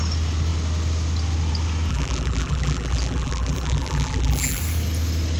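Urban outdoor background: distant road traffic over a steady low rumble.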